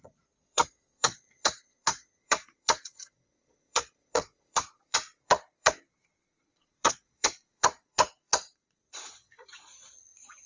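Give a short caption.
Machete chopping into a green wooden pole.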